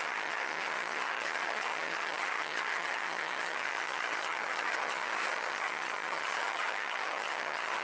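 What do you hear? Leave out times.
Audience applauding: a dense, steady mass of hand claps that keeps on without a break.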